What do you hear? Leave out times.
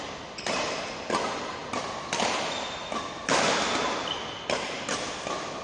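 Badminton rackets hitting a shuttlecock in a fast doubles rally.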